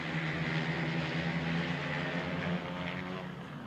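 Engines of several 500cc grasstrack racing sidecar outfits running hard together as they race down a straight, a steady mixed drone that drops a little near the end.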